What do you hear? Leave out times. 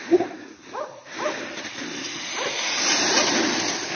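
A dog barking several times in short calls.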